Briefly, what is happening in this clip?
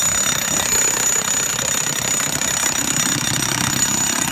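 Hilti TE 1000-AVR electric demolition hammer with a chisel bit breaking into stone and packed earth.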